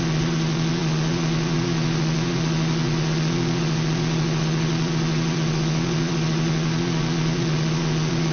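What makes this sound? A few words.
electrical hum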